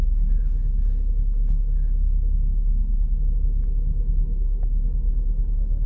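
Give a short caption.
Deep, steady rumbling drone with a few faint held tones above it, a soundtrack effect rather than a real-world source.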